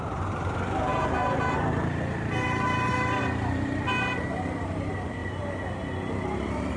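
Street traffic noise with a vehicle horn tooting about two and a half seconds in and again briefly a second later.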